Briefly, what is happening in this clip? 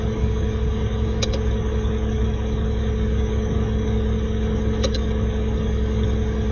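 Engine idling steadily.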